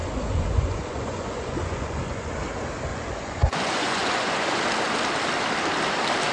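Kern River water rushing steadily over and around granite boulders, with a low wind rumble on the microphone in the first half. A single sharp knock comes a little over three and a half seconds in, and after it the rushing is louder and hissier.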